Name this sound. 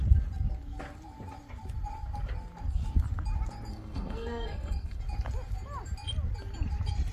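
goat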